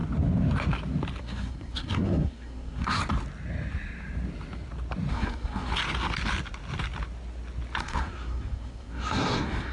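A cardboard cigarette pack being handled: rustling and crinkling with several sharp clicks, the loudest about three seconds in.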